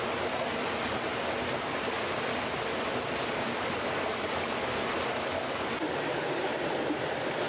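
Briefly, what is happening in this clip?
A forest stream flowing: a steady, unbroken rush of water.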